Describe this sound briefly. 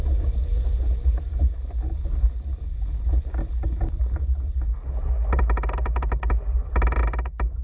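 Eureka wooden sailing canoe with outrigger floats running fast under sail: water rushing and splashing along the hulls, many small knocks and clicks from the boat and rigging, over a steady low wind rumble on the microphone.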